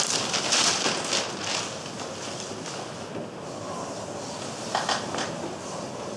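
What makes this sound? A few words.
newspaper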